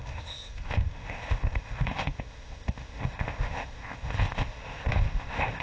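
Wind rumbling on the body-worn camera's microphone, with irregular rustles, clicks and knocks from clothing and handled fishing gear. The loudest bumps come about five seconds in.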